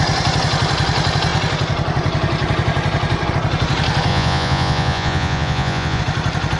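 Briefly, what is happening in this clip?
An engine running steadily at an even speed, with a low, rapid, regular pulse.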